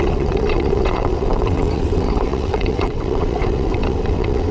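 Wind buffeting the microphone of a camera mounted on a moving bicycle, a steady low rumble, with irregular light clicks and rattles from the bike as it rolls over the path.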